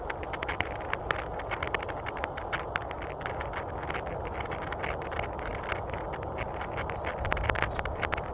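Dense, irregular rattling and clicking over a steady rushing noise, like machinery clattering on. Near the end a thin, high whistling tone comes in.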